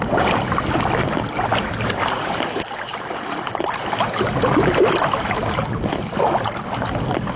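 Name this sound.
wading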